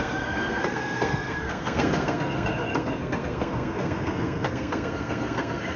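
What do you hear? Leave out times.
New York City subway train on the 7 line rolling at speed along elevated steel track, with a steady rumble and clatter of wheels on rail.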